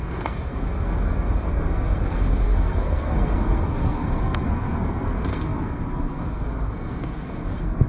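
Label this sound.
background rumble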